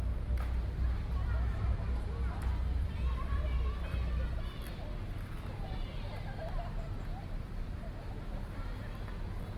New Taipei City Hall, Banqiao District, Taiwan - In the Plaza
In the Plaza